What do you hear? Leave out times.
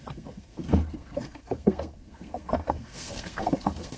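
Water slapping against the hull of a small fishing boat at sea.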